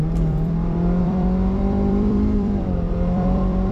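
2016 Subaru WRX's turbocharged 2.0-litre flat-four under full-throttle acceleration, heard from inside the cabin through a resonated 3-inch midpipe and muffler-delete exhaust. The engine note climbs quickly at the start and holds high while rising slowly. It dips once about two and a half seconds in as the automatic shifts, then holds high again.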